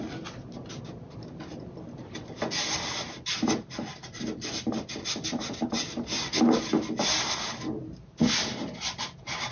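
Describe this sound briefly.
Hands rubbing and pressing an adhesive mesh stencil flat against the side of a pitcher to work out air bubbles.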